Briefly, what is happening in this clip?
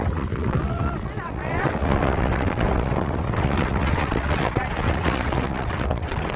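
Strong wind buffeting the phone's microphone on the open deck of a ferry at sea.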